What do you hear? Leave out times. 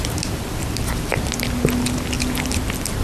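Tabby cat licking purée treat from an Inaba squeeze tube.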